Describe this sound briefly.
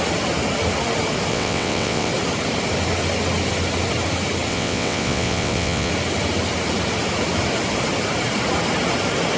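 Steady rushing of a broad waterfall, many cascades about 29 metres high falling into a pool, with a low rumble that comes and goes.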